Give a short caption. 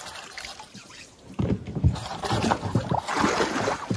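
Canoe being pushed off into shallow river water and paddled away.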